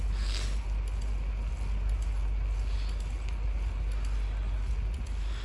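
Steady low rumble of wind buffeting the microphone of a camera riding on a moving bicycle.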